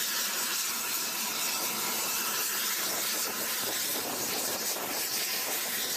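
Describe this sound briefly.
Steady hissing rush of a CMV-22B Osprey tiltrotor's turboshaft engines running with the proprotors turning.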